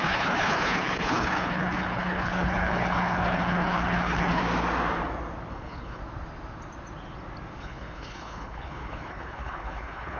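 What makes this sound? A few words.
train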